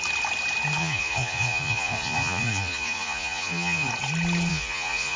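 Water trickling over rocks at a small forest seep, a steady splashing hiss. A thin steady high tone runs throughout, and faint low voices murmur under it.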